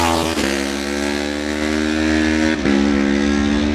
Jacksons Ln, Scarborough, UK - Gold Cup 2020 ...
Gold Cup 2020 ... Twins practice ... dpas sandwich box to MixPre3 ...